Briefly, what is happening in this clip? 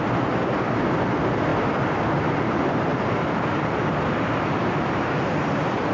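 Jet airliner engines heard from afar, a steady rushing noise with no distinct events.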